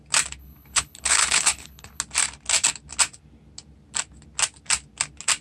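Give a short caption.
Plastic 3x3 Rubik's Cube being turned by hand: quick, irregular clicks and clacks of its layers snapping round, in short flurries with brief pauses between.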